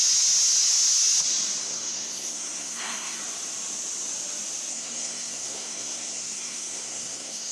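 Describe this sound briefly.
CNC gantry plasma cutter's torch cutting steel plate, the plasma arc giving a loud, high-pitched hiss. The arc runs in two stretches.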